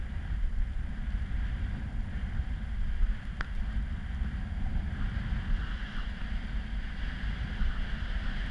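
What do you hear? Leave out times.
Wind rushing over a GoPro's microphone as a snowboard runs through powder snow, a steady low buffeting with the hiss of snow under the board and a few brief knocks.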